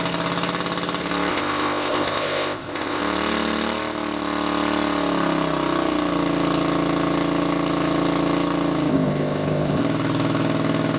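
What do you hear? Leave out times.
Honda CX V-twin motorcycle engine running through a freshly heat-wrapped exhaust on its first fire-up. It idles with the throttle worked now and then, the revs rising and falling a little.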